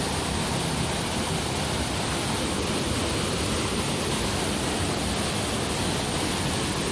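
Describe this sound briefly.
A creek rushing over rocks and a waterfall plunging into a pool: a loud, steady rush of water.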